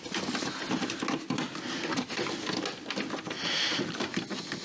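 Irregular light clicks and knocks of small car parts and hand tools being handled and set down, with a brief rustle about three and a half seconds in.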